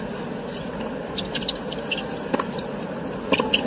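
Tennis rally: the ball struck by rackets and bouncing on the hard court, sharp pops at the start and again about two and a half and three and a half seconds in, with sneakers squeaking on the court and a low crowd murmur underneath.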